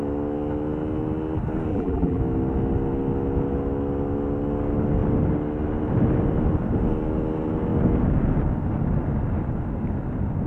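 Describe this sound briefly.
Small four-stroke moped engine pulled hard under throttle.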